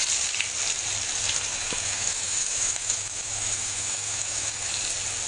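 Crushed shallots, garlic, dried red chillies and peppercorns sizzling in hot oil in an aluminium kadai: a steady frying hiss with a few faint pops.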